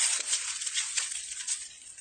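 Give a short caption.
Rustling and crackling of dry grass and reeds as the fishing rod is pushed through them.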